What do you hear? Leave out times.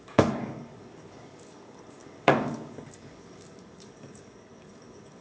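Kitchen utensils knocking.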